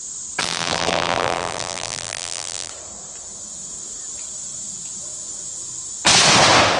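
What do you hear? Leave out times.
Five 12-gauge shotgun blasts, 3.5-inch shells loaded with BB shot, at uneven intervals.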